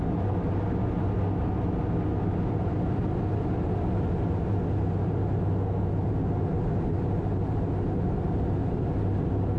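Crop-duster airplane's engine and propeller running steadily at power as it climbs out after takeoff, heard from inside the cockpit as a loud, even drone with a strong low hum.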